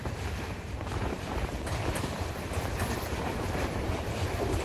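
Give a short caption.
New York City subway train running along the track, its wheels clacking over the rail joints.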